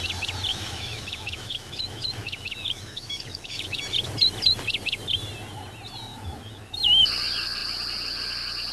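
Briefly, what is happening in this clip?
Natural outdoor ambience of birds chirping.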